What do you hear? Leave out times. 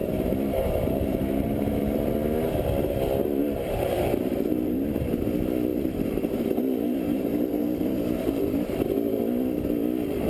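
Dirt bike engine being ridden, its pitch rising and falling continually as the throttle is opened and rolled off, heard close up from a helmet-mounted microphone over a steady low rumble.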